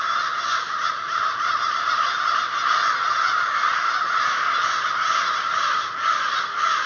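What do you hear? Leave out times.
A large flock of crows cawing, many calls overlapping into a dense, continuous din.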